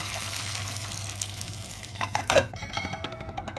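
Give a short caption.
Raw fish steaks sizzling as they go into hot oil with fried garlic and shallots in a clay pot.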